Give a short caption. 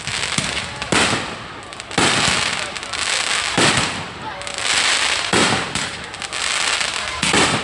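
Fireworks display.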